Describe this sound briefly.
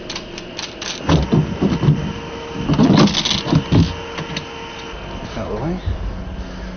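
Handling noise of a large clear plastic cover being lifted off a battery box: scattered clicks and knocks.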